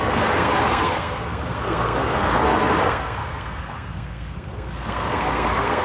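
Small waves washing onto the shore of a calm sea, surging and falling back three times, each swell lasting about a second, over a low steady rumble.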